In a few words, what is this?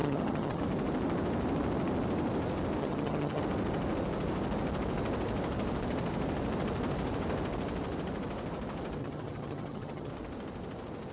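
noise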